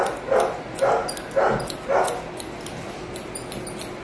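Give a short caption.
Grooming scissors snipping repeatedly around a Yorkshire terrier's muzzle, while the small dog gives short yips.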